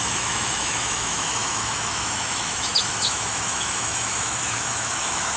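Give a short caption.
Steady outdoor background noise.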